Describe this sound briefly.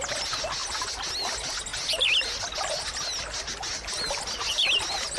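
Sooty-headed bulbul (kutilang) calling.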